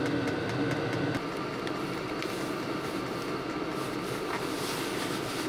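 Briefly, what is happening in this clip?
Scattered clicks and knocks.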